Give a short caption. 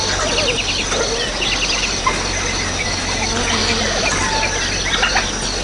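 Dawn chorus in the African bush: many birds chirping and calling over a steady high-pitched insect drone.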